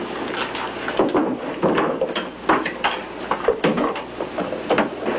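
Irregular knocks, clicks and clatters of objects being handled on a workbench, a dozen or so sharp hits at uneven spacing.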